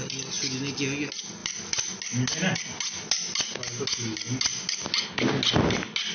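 A kitchen knife knocking and chopping in quick, irregular sharp strikes, about three to four a second, for food preparation.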